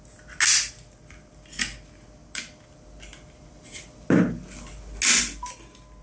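Irregular sharp clicks and knocks of an external hard drive's casing being taken apart by hand, the two loudest knocks about four and five seconds in.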